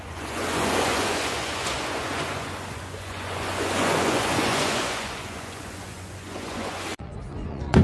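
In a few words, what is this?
sea waves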